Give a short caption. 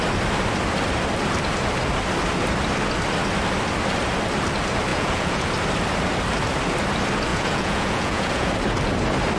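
Steady rain falling, an even hiss throughout.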